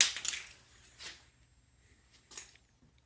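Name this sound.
knock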